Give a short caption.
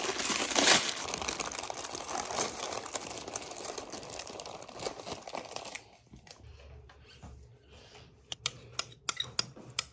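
Kitchen handling sounds while making cake batter.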